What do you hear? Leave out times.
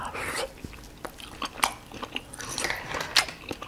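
Close-miked chewing of steamed sea snail (whelk) meat: a run of mouth smacks and small clicks, with a few louder ones now and then.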